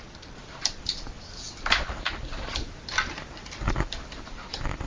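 Fingerboard being ridden over a tabletop rail: an irregular series of sharp clicks and taps as the tail pops and the board and its trucks hit the rail, with short scrapes as it slides along it. One sharp click comes near the end.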